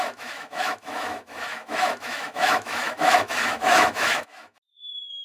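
Rhythmic back-and-forth sawing, about two strokes a second, stopping about four seconds in. Near the end comes a high whistle that falls slightly in pitch.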